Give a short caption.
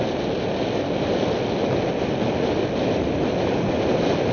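Wind rushing over a Contour HD helmet camera's microphone on a fast bicycle descent, mixed with tyre noise on the asphalt.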